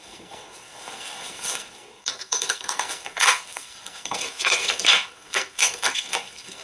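Pine boards knocking and clattering against each other as a wooden piece is set and shifted in a wooden jig: faint rustling at first, then a string of sharp knocks, the loudest two near the middle.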